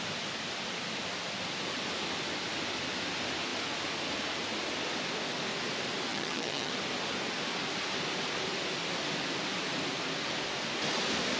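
Tall jungle waterfall rushing steadily onto rocks, a constant roar of falling water that gets a little louder near the end.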